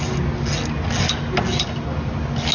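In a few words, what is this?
ratchet wrench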